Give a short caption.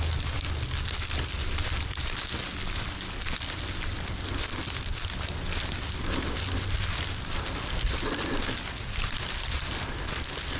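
Dry pampas grass stalks rustling and crackling continuously as the tied bundle is carried, the stiff stems rubbing against each other close to the microphone.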